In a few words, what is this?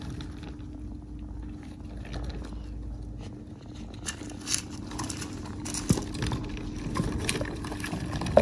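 hamster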